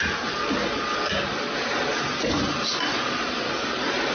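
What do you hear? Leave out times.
Plastic sink drain trap and corrugated drain hose being handled and worked loose by gloved hands: scattered faint clicks and knocks.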